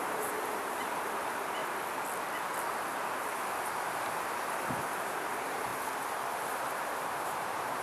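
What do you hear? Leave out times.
Steady rushing background noise, with short high-pitched chirps of insects in the field grass now and then.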